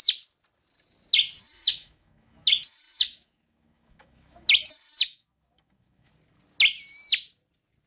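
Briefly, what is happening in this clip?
Common tailorbird singing.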